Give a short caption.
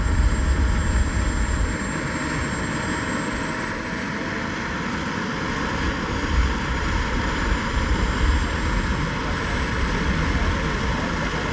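Twin model turbine jet engines of an RC Dassault Falcon 20 running up on the ground.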